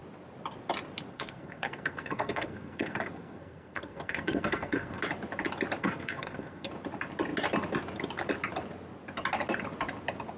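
Typing on a computer keyboard: quick runs of key clicks entering a line of text, starting about half a second in, with short pauses between the runs.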